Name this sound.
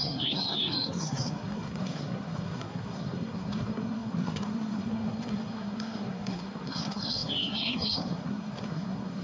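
birds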